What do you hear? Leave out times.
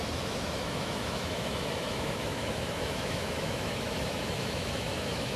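Mountain waterfall pouring over granite ledges into a rock pool: a steady, loud rush of falling water.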